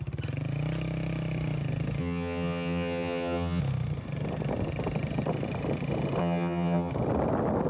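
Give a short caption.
Motorcycle engine running while under way, with wind rushing over the microphone.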